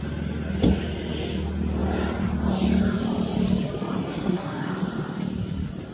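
A vehicle engine running with a steady low hum, which drops away about four seconds in.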